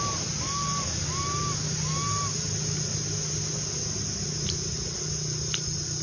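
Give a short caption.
Steady outdoor background of a high hiss and a low rumble.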